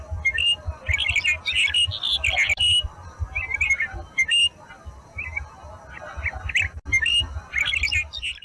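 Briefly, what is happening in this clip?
A rufous-tailed lark singing, a jumble of short varied chirps and trills. After a brief break, a grey francolin calls.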